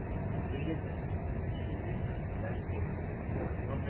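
Steady low rumble and hiss of a high-speed train heard from inside its passenger cabin while it runs at about 198 km/h.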